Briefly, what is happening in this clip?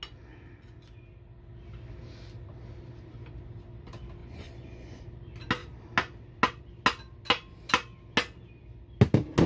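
Hammer blows on a steel pry bar, driving out a part stuck fast in a 2006 Honda Odyssey automatic transmission case.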